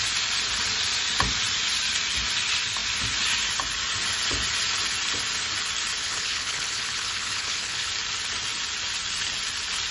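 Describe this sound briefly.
Strips of firm tofu sizzling steadily as they fry in oil in a frying pan.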